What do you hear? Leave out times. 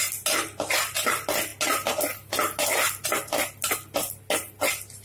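Slotted steel spatula stirring and scraping a tempering of dal, mustard seeds and dried red chillies in a clay pot: a few scattered clicks.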